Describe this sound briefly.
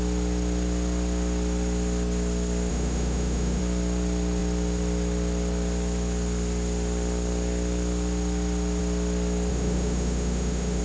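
Steady electrical mains hum with a stack of overtones, a thin high whine and a background hiss, unchanging throughout; no game or crowd sound can be picked out.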